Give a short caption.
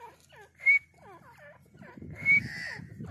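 A yard flock of chickens, a rooster and a grey francolin calling.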